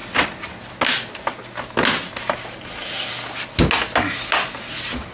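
Plastic bottom cover of an Asus PU551L laptop being pressed onto the chassis and snapped into place: a series of sharp plastic clicks and knocks at uneven intervals, the loudest about one and a half and three and a half seconds in.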